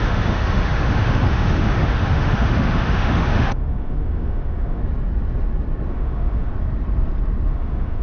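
Mitsubishi Triton ute driving on a dirt road: tyre and wind noise heard from a camera mounted outside the door, then about four seconds in it cuts to the duller engine and road noise inside the cab.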